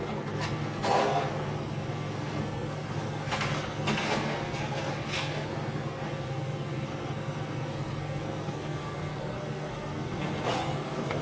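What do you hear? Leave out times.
Diesel engine of a long-reach demolition excavator running steadily, with a few short clatters and crashes of debris.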